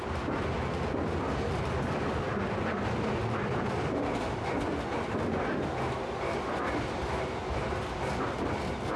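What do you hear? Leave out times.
Tram running along its line, heard from the driver's cab: a steady rumble of motor and wheels on rail, broken by irregular clicks and knocks as the wheels pass over rail joints.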